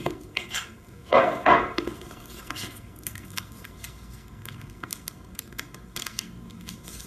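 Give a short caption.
Hands opening a round cardboard gift box and handling the card insert and paper booklet inside: scattered rustles and scrapes of card and paper.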